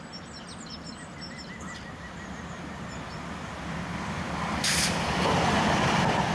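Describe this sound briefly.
Alstom Citadis Dualis tram-train passing close by on the rails, its running noise swelling with a whine that falls in pitch as it goes past.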